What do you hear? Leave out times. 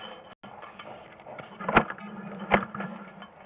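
Sewer inspection camera's push cable being pulled back out of the line and onto its reel: an irregular run of clicks and clacks over a steady low hum.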